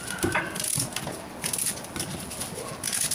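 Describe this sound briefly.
A knife slicing through a raw red onion held in the hand, coarse chunks cut straight into the pot.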